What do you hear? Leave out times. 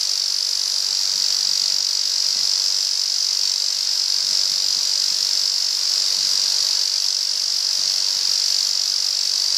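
Steady, high-pitched chorus of insects in the forest, with a faint repeating pulse above it that comes and goes. Under it runs a weaker, even rush of falling water from the waterfall.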